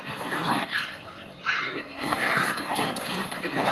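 A Bichon Frise giving a few short high-pitched yips and whines about halfway through, as it plays on a bean bag chair.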